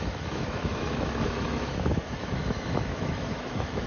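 Wind buffeting the microphone of a moving motorcycle, over the low rumble of its engine and tyres on a dirt road.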